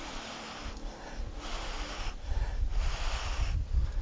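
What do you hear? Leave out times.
A person blowing hard into a dry-grass tinder bundle around a friction-fire ember: about six long blows, with short pauses for breath between them. It is the stage where the ember is being blown into flame, and the bundle is giving off smoke.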